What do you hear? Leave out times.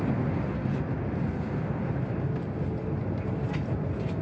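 Steady low rumble of a RENFE AVE high-speed train running at speed, heard inside the passenger car, with a faint steady hum and a few light clicks.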